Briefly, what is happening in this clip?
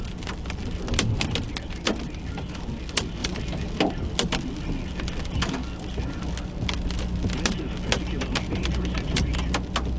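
Heavy rain pelting a hard surface in a dense, unbroken patter of sharp drops, over a steady low rumble.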